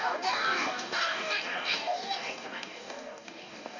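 A crowd of schoolchildren chattering and calling out at once, many high voices overlapping.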